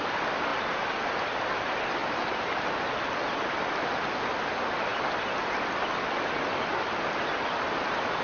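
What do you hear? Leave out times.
Mountain creek water rushing steadily, an even, unbroken hiss.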